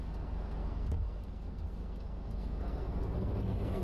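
Manual Hyundai light truck's engine idling, heard from inside the cab, with a single sharp knock about a second in. A deeper rumble builds near the end.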